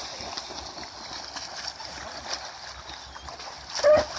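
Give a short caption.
Shallow lake water splashing and sloshing as dogs and people wade.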